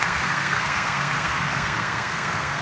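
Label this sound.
applause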